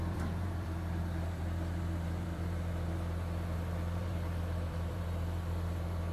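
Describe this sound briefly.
Beiben 8x8 crane truck's diesel engine running steadily under power-take-off load, driving the knuckle-boom crane's hydraulics as it lifts a heavy gate panel.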